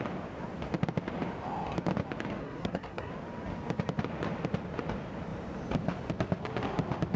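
Fireworks display: aerial shells bursting in a dense, irregular string of bangs and crackles, several a second.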